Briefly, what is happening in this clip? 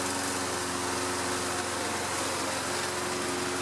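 Toro Recycler walk-behind lawn mower's single-cylinder engine running steadily at an even speed.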